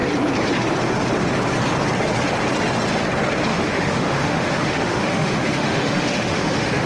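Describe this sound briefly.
Diesel-hauled passenger train on the move, heard from an open carriage window: the steady drone of the Class 37 locomotive with wheels running on the rails and wind rushing past the microphone.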